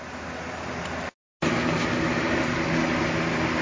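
Steady mechanical hum holding a few even tones, broken by a brief total dropout just over a second in.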